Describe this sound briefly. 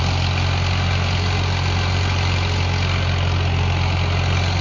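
Tractor's diesel engine running at a steady speed while it drives a rotary tiller through the soil: a constant low drone with no changes in pace.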